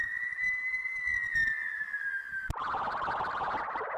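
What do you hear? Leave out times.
Fire-truck siren wail played through audio effects. It rises, peaks and slowly falls.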